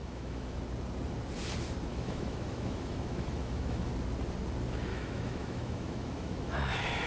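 A steady rushing noise that grows slightly louder, with a brief hiss about one and a half seconds in and a short, louder whoosh near the end.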